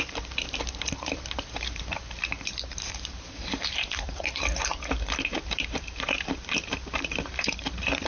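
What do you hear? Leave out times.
Close-miked chewing and biting of salmon in onion cream sauce: a steady stream of soft, wet mouth clicks and smacks.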